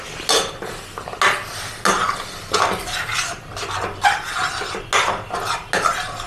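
A spoon stirring semolina cooking in hot water in a kadhai, scraping the pan with a sharp knock against the metal about once a second.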